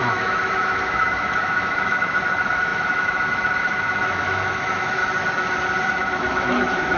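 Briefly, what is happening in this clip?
Multi-point riveting machine running with a steady whine of several pitches.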